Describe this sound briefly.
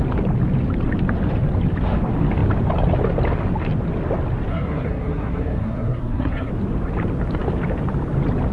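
Underwater ambience: a steady, low wash of water noise with faint scattered clicks and crackles.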